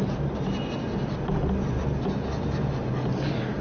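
Marker writing on a whiteboard, a few faint strokes as the words are finished.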